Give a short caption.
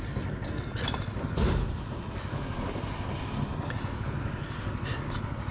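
Chunks of weak, crumbling concrete footing knocking and clattering as they are broken apart by hand and dropped onto rocky dirt. There are a few sharp knocks.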